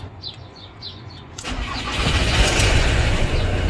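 Ford Transit's 2.4 litre Duratorq TDDI turbo diesel starting up a little under halfway through and settling into a steady idle. This is the first start after an oil cooler gasket change, with oil pressure already built up by cranking. Faint bird chirps come before it.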